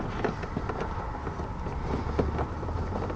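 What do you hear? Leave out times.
Light clicks and taps of fingers handling a loosened 10 mm bolt and washer at the top of a pickup's headlight housing.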